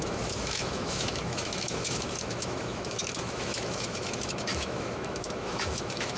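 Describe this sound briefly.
Automatic car wash heard from inside the car: a steady rumble with many irregular clicks and taps on the body.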